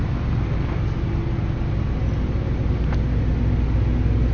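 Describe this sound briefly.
Steady low mechanical hum of machinery running.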